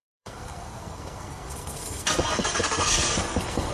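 Silence, then a car's engine running, heard from inside the car's cabin. The noise gets louder about two seconds in.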